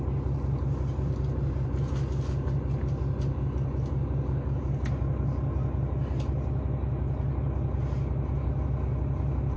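Steady low rumble of the Hokuto limited express's diesel railcar engines idling, heard inside the passenger car. A few soft rustles of magazine pages being turned sound over it.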